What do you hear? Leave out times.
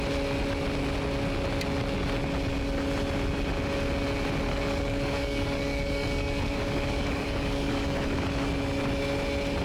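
Zündapp CS 50 moped's two-stroke single-cylinder engine, bored out to 70 cc, running hard under way.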